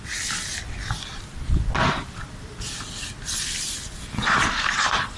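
Short bursts of rustling from things being handled on a table, with two sharp knocks, one about one and a half seconds in and the louder one near the end.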